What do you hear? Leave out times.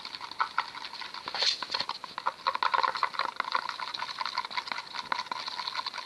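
A thin stick stirring liquid glue and colouring in a plastic bowl.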